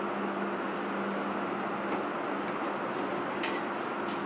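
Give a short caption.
A socket wrench working the bolts on a car's A/C receiver drier.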